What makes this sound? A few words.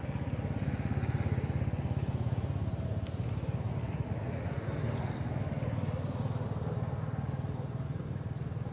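engine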